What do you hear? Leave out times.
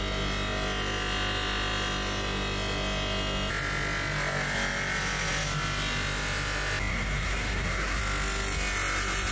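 Handheld rotary tool with an abrasive wheel grinding the brass tank of a kerosene stove, its motor whine dipping and rising in pitch as the wheel is pressed on and eased off.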